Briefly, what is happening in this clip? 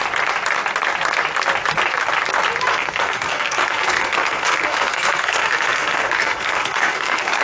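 A large audience applauding, a dense, steady clapping without a break.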